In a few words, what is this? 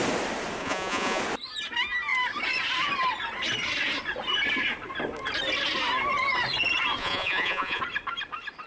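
birds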